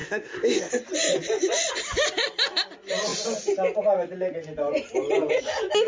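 People's voices talking and chuckling, with a short hiss about three seconds in.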